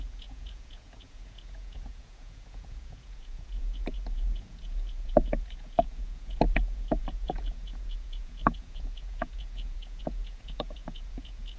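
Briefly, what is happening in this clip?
Underwater sound picked up by an action camera in its waterproof housing: a steady low rumble of moving water with irregular sharp clicks and knocks, and a fast, faint ticking that runs through most of it.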